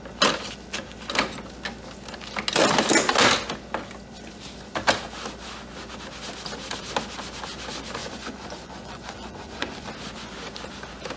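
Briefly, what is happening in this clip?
Cloth wiping and rubbing over a printer's plastic casing and paper tray in uneven strokes, with occasional plastic clicks and knocks as the tray is handled.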